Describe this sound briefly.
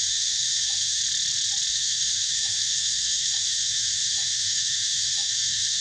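Loud, steady, high-pitched chorus of insects droning without a break.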